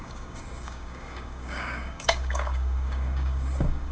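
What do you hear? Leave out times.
Low steady hum.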